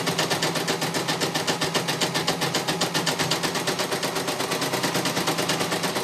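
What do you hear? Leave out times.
CNY E900 computerized embroidery machine stitching a design, its needle going in a fast, steady clatter.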